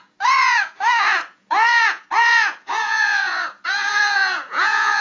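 Hand-held wooden crow call blown to imitate crow caws: five short, quick caws about two a second, then three longer, drawn-out caws, each rising and falling in pitch.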